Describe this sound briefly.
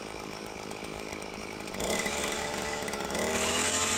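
Gas-powered earth auger's small engine catching on a pull of the recoil starter and running.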